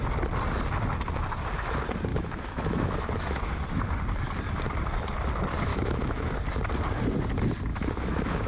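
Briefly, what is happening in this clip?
Wind buffeting the microphone over the steady rumble of a mountain bike's tyres on a rocky downhill trail, with frequent knocks and rattles from the bike as it hits rocks.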